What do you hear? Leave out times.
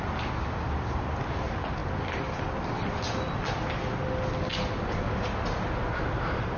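Background ambience without speech.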